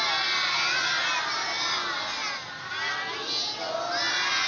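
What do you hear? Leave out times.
A crowd of children shouting and cheering together, many voices at once. It starts abruptly just after the opening and carries on loud and steady.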